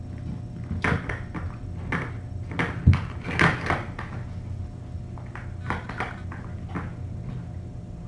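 Kittens wrestling and pouncing on a hard floor close to the microphone: a run of thumps and scuffles about a second in, the loudest thump at about three seconds, and a few more around six to seven seconds.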